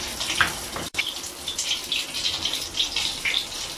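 Breadcrumb-coated fish shallow-frying in a little oil in a pan: a steady sizzle with irregular small crackles and spits. The sound cuts out for an instant about a second in.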